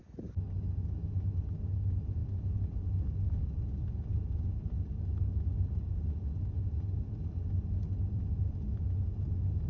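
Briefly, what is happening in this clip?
Steady low rumble of a vehicle's engine and road noise, heard from inside a vehicle driving on a snow-covered road.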